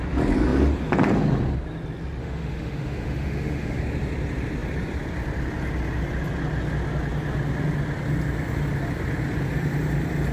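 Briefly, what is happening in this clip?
A large vehicle's engine running steadily, slowly getting louder and a little higher in pitch.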